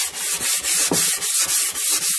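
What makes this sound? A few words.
sandpaper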